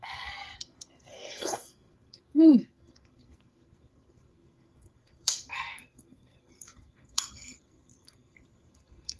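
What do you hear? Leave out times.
Eating sounds: a metal spoon scrapes and taps on a ceramic plate as soft tofu is scooped up.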